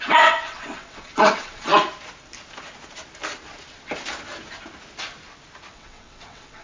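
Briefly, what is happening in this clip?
Poodles barking in rough play.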